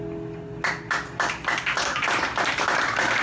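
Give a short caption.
A last strummed acoustic guitar chord rings out and fades.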